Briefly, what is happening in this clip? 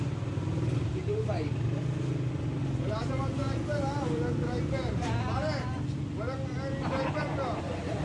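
Voices of several people talking, unclear and off-mic, over a steady low hum that runs without a break.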